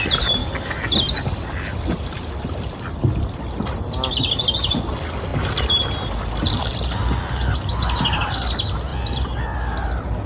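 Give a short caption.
Waterbirds and small birds calling at a lake: many short high chirps and calls throughout, with ducks quacking now and then, over a low steady rumble.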